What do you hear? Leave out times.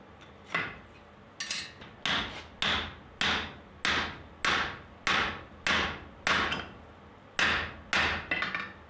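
Hand hammer striking red-hot steel held in tongs on an anvil.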